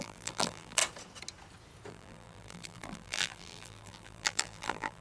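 Scattered light clicks and rustles of a wiring harness and its metal ring terminal being handled and fitted onto a ground stud.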